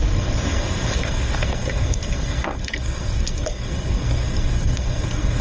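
A fork scraping and clicking against a plastic bowl while mashing egg-yolk filling with mayonnaise. A few sharp clicks fall mostly in the middle, over a steady low wind rumble on the microphone.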